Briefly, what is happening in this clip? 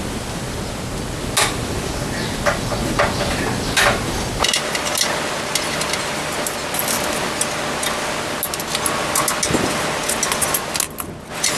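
Small metal tools clinking and clicking against a bicycle's rear axle, nuts and frame dropout during hand work on the rear hub: irregular sharp metallic clicks.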